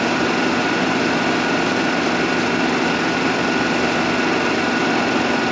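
Steady hiss with a faint constant whine, unchanging throughout: the background noise of an old 16mm film soundtrack played through a projector during a silent title card.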